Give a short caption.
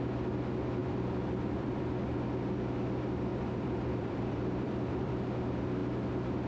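Van's RV-10 light aircraft's piston engine and propeller droning steadily in cruise flight, heard inside the cabin as a constant low hum that does not change in pitch or level.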